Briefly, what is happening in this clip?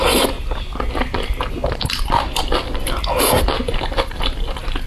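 Close-miked chewing and biting of someone eating braised pork belly (hong shao rou) with glass noodles.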